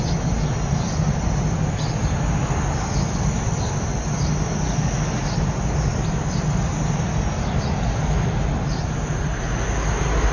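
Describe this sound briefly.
Outdoor ambience: insects trilling steadily at a high pitch over a low, steady rumble.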